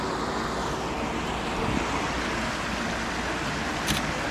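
Shallow river water rushing steadily over rapids. A short sharp click about four seconds in.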